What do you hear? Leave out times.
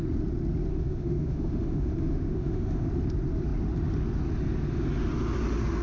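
Steady low wind rumble on a bicycle-mounted action camera's microphone while riding, with several cars overtaking close by, their tyres hissing as each swells up and passes, most of them in the first two thirds.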